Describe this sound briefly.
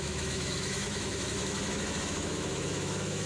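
Single-engine bush floatplane's engine and propeller running up to takeoff power.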